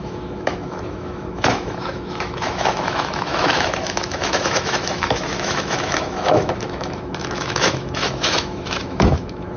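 A cardboard cake-mix box being opened and the plastic bag of mix inside pulled out: irregular paper-and-plastic crinkling and tearing, broken by a few sharp knocks against the counter, the loudest about two-thirds of the way through.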